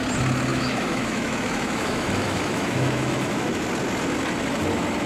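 Automated side-loader garbage truck's diesel engine running steadily while its hydraulic arm lifts a wheeled trash cart to empty it.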